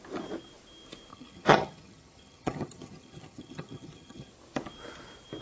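Screwdriver turning a screw on a power supply's metal screw terminal block, with small scrapes and clicks of the tool and the crimped connector, and one sharp click about one and a half seconds in.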